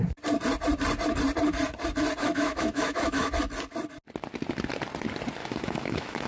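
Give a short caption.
Rain pattering on tent fabric.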